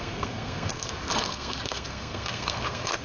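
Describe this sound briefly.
Paper and double-sided tape being handled on a craft table: scattered rustles of cardstock dividers, tape pulled from its roll, and small clicks and taps as the pieces are pressed into place.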